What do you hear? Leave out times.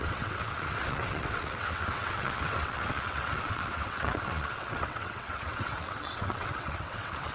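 A motorcycle running along a busy city street, its engine and the rush of air filling the sound.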